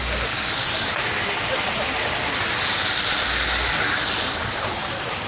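Hot pans sizzling on the stove, where strip steaks are searing and a sugar-and-shallot sauce is cooking. A steady hiss swells a little around the middle, with a light click about a second in and another near the end.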